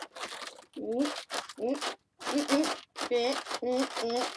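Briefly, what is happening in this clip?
Latex twisting balloons squeaking and rubbing against each other as they are stretched and twisted: a string of short squeaks.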